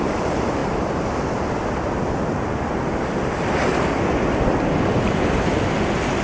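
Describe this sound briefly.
Ocean surf rolling onto a sandy beach.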